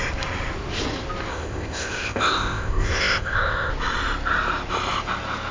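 A man panting and gasping in quick, heavy breaths, a few each second, as if in panic or struggling for air.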